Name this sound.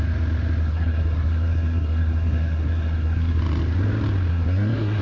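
ATV engine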